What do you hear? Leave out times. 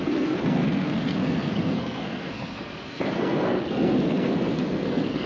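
Thunderstorm: steady rain with four rolls of thunder.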